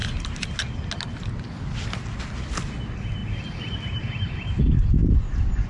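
Fishing rod and reel being handled and cast: a few sharp clicks, then a thin steady whirr for about two seconds as line runs off the reel. Near the end come a couple of loud low thumps.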